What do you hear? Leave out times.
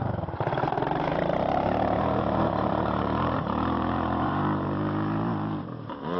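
ATV engine revving hard while the quad spins its wheels in a powerslide on loose gravel.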